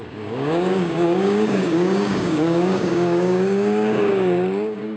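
Sport-bike engine held at high revs, its pitch wavering up and down with the throttle. It swells up over the first second and fades away near the end.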